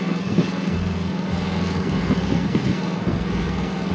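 Small engine of a homemade helicopter running at a steady idle, a constant hum that cuts off suddenly near the end.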